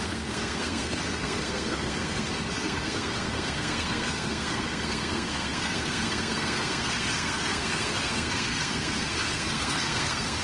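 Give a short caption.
Freight train of covered hopper cars rolling past close by: a steady, loud rumble of steel wheels on rail, with the clickety-clack of wheels over rail joints.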